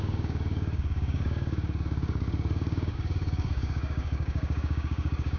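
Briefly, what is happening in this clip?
Kawasaki Estrella BJ250A's four-stroke single-cylinder engine running steadily as the motorcycle rides off, with a few brief dips in the exhaust note along the way.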